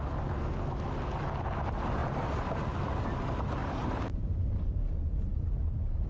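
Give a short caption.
A moving vehicle, heard as a steady low rumble with wind buffeting the microphone.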